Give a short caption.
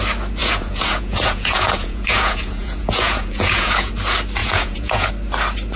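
Fingers rubbing fine semolina together with oil in a bowl.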